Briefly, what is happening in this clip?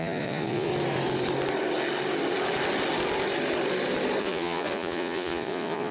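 A field of dirt modified race cars running their V8 engines at racing speed on a dirt oval, loud throughout. The engine notes rise and fall as cars pass.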